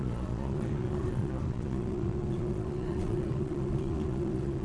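Sightseeing icebreaker Aurora under way through drift ice, heard inside its cabin: a steady low engine and hull rumble with a constant hum.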